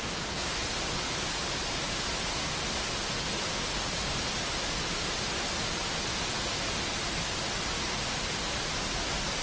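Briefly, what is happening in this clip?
Small waterfall: water pouring in several streams over a low stone dam and splashing onto the rocks below, a steady, unchanging rush.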